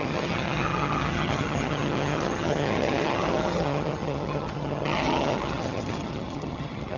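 Busy street ambience: a steady hum of motorbike and car traffic with people talking in the background, and a brief burst of noise a little after halfway.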